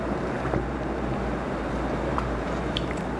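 A man taking a drink, with faint sips, swallows and small mouth clicks over a steady low hum and hiss.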